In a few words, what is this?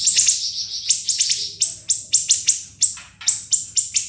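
songbird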